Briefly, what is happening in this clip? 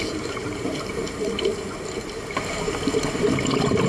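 Scuba regulator breathing, heard through an underwater camera housing.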